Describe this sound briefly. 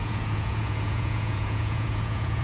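Piper Saratoga's six-cylinder Lycoming engine and propeller droning steadily inside the cabin, throttled back to about 2060 rpm and 12 inches of manifold pressure for the approach descent.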